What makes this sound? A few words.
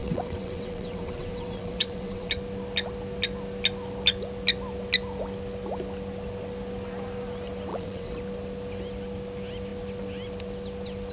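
bird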